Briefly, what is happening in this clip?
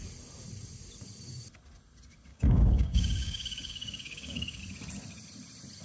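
Steady high buzzing of insects.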